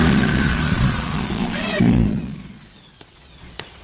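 Yellow corded electric drill running for about two seconds as it drills into a WPC louver panel on a plywood ceiling. There is a louder burst near the end of the run, then the motor winds down with a falling whine.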